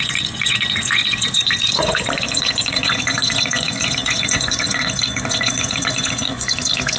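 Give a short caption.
Liquid trickling and dripping from a separatory funnel's stopcock into a glass beaker, a fast patter of drops and splashes.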